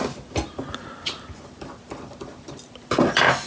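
Small metallic clicks and ticks of a screwdriver and loose screws against a 3.5-inch hard drive's circuit board, then a louder scraping clatter about two and a half seconds in.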